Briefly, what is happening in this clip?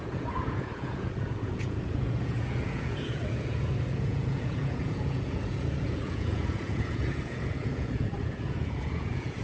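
Street traffic below, mostly motorbikes, as a steady rumbling background.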